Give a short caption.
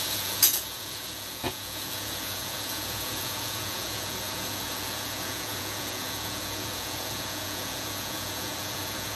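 Steady fan-like hum and hiss over a steel wok of chicken wings and potatoes cooking on the stove.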